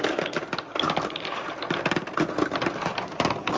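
Many hard plastic balls clattering against each other and against a plastic bucket and wooden track: a dense, irregular run of rapid clicks and knocks.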